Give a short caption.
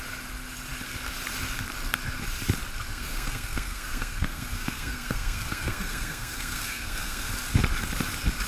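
Towable inflatable ring skimming over a jet ski's wake: a steady rush of water and wind.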